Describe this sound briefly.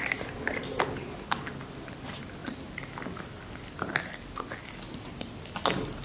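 Puppy gnawing and chewing on a large bone, with faint, irregular crunches and clicks of teeth scraping and biting on the bone.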